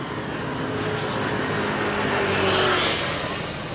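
A motor vehicle passing on the street: its engine hum grows louder to a peak about three seconds in, then fades as it goes by.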